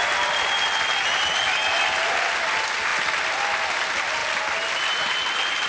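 Studio audience clapping steadily, with a few voices calling out.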